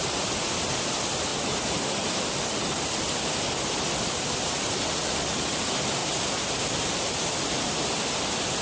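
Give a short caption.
Waterfall running, a steady even hiss of falling water carrying across the plunge pool, with no change in level.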